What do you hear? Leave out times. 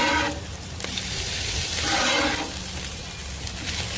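Burger patties sizzling on a steel griddle top.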